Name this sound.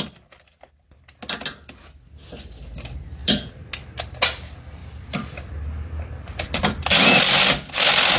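impact wrench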